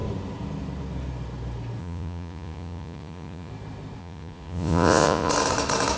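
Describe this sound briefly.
2020 Range Rover Sport Supercharged engine, running Velos Stage 2 tune software, flaring up just after starting, settling to idle.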